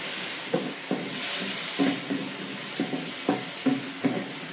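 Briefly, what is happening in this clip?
A wooden spatula scrapes and knocks around a nonstick wok as minced aromatics sauté quietly in oil.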